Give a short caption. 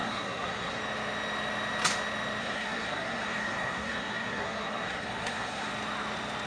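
Fire engine running steadily at the scene, a constant hum with a high whine, with its pump feeding the hoses.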